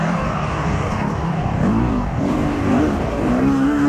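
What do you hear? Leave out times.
Two-stroke Yamaha YZ250 motocross bike engine heard from on board, revving hard, its pitch climbing and dropping again and again as the rider opens and shuts the throttle through the turns, with wind and dirt noise under it.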